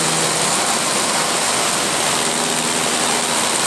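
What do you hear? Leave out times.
Kärcher K3 electric pressure washer running steadily: the hiss of its high-pressure water jet spraying against a louvred rain-shutter box panel, with the machine's motor humming underneath.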